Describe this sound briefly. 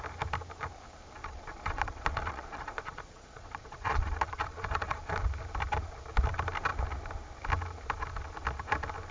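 Riding noise of a bike descending a leaf-covered dirt trail at speed. Wind buffets the microphone in gusts, with a constant clatter of rattles and knocks from the rough ground.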